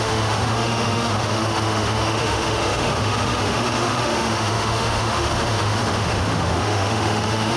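Syma X8 quadcopter's motors and propellers heard from its own onboard camera: a steady loud buzzing whine in flight, its pitch wavering slightly as the throttle shifts.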